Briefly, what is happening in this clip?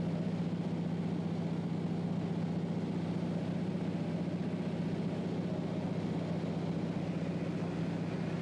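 Small aircraft's engine and propeller drone heard inside the cabin: loud and steady, holding one constant pitch.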